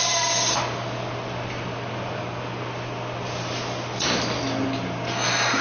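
Inside a Tokyo Metro 07 series subway car standing at a station: a hiss of air fades out about half a second in over the low steady hum of the car's equipment. About four seconds in comes a single sharp knock of the sliding doors shutting.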